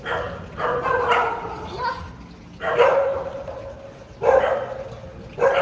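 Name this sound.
dog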